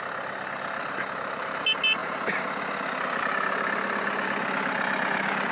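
Ford 7610 tractor's diesel engine running steadily, growing slightly louder toward the end. About one and a half seconds in come two short high beeps in quick succession, then a sharp click.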